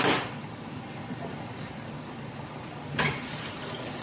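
Metal cookware clattering sharply once at the stove, with a smaller knock about three seconds later.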